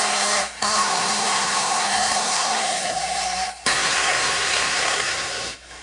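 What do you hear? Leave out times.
Chainsaws running at high revs while cutting into upright logs.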